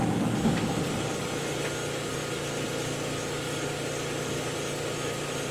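An engine running steadily: an even, unchanging drone with a low hum.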